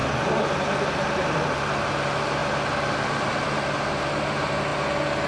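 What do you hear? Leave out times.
Farm tractor's diesel engine running under heavy load, held steady as it drags a weight-transfer sled through mud.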